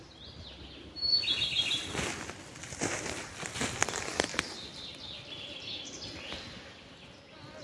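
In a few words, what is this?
bird call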